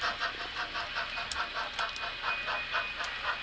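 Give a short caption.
Sound-equipped model of Yosemite Valley Railway's 1922 Baldwin 2-6-0 No. 29 steam locomotive.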